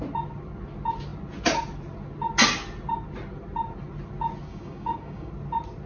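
Patient monitor's pulse-oximeter beeping once per heartbeat, a steady short tone about one and a half times a second (a pulse of roughly 90 a minute). Two brief scuffing noises come about one and a half and two and a half seconds in.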